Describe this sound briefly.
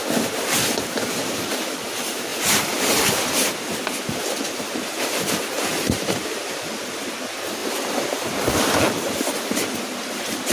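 Nylon tent and gear fabric rustling in irregular bursts as it is handled and folded, with a few sharp knocks.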